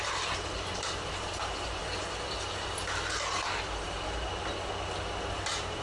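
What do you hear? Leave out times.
Metal spoon mixing soft cooked rice in a pressure cooker: brief wet swishes of the rice and scattered clicks of the spoon against the pot, at irregular intervals.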